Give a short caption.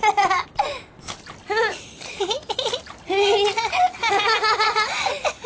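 Young girls laughing and giggling in high voices.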